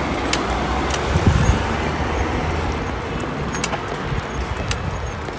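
Wind rumbling on the microphone while running outdoors, with scattered light clicks and a few soft thumps.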